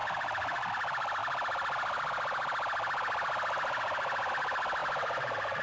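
Stacked horn loudspeakers of a competition sound rig blasting a loud, alarm-like warbling tone with a very fast pulse.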